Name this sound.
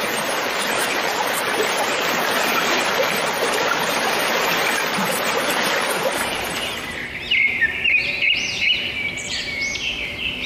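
water, birds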